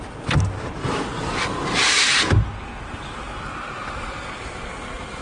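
Boot cargo cover being handled: a sharp knock, then a short, loud swish ending in a thump.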